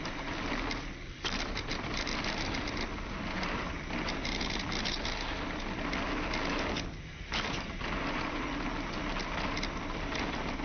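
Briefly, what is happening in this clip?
Wind rushing over the camera microphone as a mountain bike is ridden downhill, with the rattle and clatter of the bike and tyres on the rough trail.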